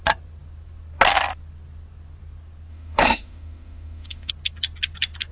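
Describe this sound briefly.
Cleaver chopping through a wooden figurine on a wooden cutting board: a few sharp knocks, the two later ones the loudest. A quick run of about seven short high pips follows.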